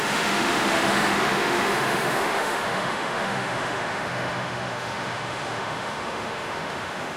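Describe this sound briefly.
Road traffic passing: a continuous rush of noise with a low engine hum.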